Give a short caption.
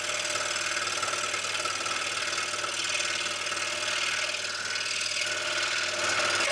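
Scroll saw running with a precision-ground-tooth blade, cutting a straight line through a wooden table-leg blank: a steady mechanical buzz with several steady tones.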